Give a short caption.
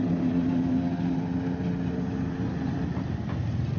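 Diesel engine of a single-drum road roller running steadily, a dense low rumble.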